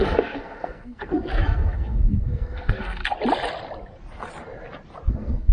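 A hooked carp, about 13 kg, splashing and thrashing at the water's surface beside a landing net as it is drawn in, in several irregular bursts of splashing.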